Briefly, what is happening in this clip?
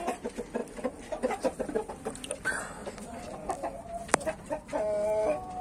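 Backyard chickens clucking: a run of many short clucks.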